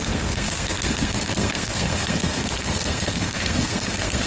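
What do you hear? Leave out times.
Steady rain falling, mixed with a wood fire crackling: an even hiss of rain with many small sharp pops and clicks from the burning logs.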